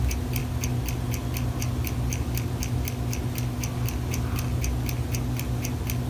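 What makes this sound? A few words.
clock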